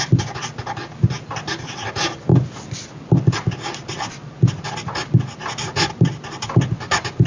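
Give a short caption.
Handwriting on paper: a writing tip scratching and tapping out short, irregular strokes, faint throughout.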